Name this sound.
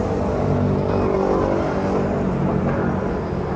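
traffic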